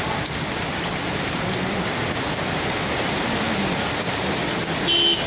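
Heavy rain falling in a steady downpour, with scattered sharp drop hits. A short beep sounds just before the end.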